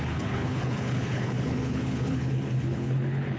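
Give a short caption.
Supermodified race cars' V8 engines.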